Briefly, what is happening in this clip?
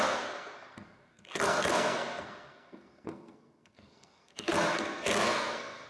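A series of about eight sharp knocks.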